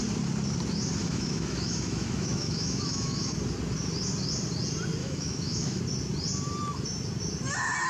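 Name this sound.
vehicle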